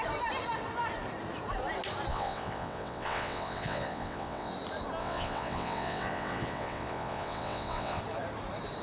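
Live football match sound: faint shouts and calls from players on the pitch, with two sharp kicks of the ball about a second apart. A faint high-pitched tone comes and goes throughout.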